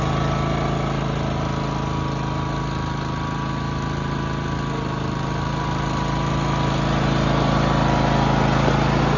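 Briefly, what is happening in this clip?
Cub Cadet LTX1046 riding lawn mower engine running steadily as the mower is driven, its level swelling and easing a little.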